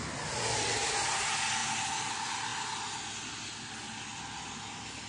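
A road vehicle passing by: its tyre and engine noise with a faint whine swell over about the first second, then slowly fade away.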